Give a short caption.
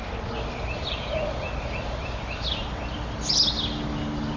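Small birds chirping in quick bouts of short, high calls, over a steady low outdoor rumble.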